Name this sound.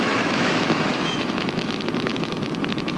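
bulldozer, fire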